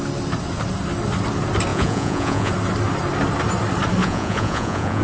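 Miniature ride-on railway train running along its narrow-gauge track: a steady rumble of the wheels with scattered sharp clicks from the rails, under a hiss of steam.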